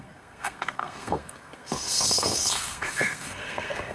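Pages of a large book being flipped by hand: a few light taps and paper handling, then a loud papery swish about two seconds in as a page turns over.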